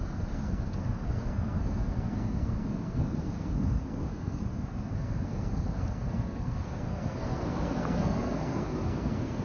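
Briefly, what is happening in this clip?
Cars passing on a snowy street, their tyres hissing as they come and go.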